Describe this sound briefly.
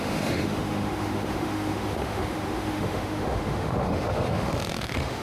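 Running engine and road noise of a moving road vehicle heard from on board, a steady hum with rushing wind and tyre noise.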